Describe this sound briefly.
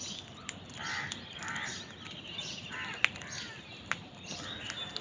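House crows cawing several times as they squabble over scattered grain, with thin higher chirps from smaller birds and a few sharp clicks.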